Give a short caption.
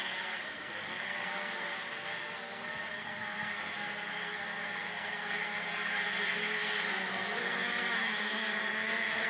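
Autel X-Star Premium quadcopter's propellers and motors buzzing in flight overhead, a steady whine whose pitch swoops up and down several times as the drone changes speed and manoeuvres.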